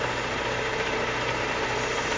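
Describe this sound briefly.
Bench belt sander switching on and running steadily while the cut end of a short steel tapered pin is ground on it to chamfer and flatten its tip.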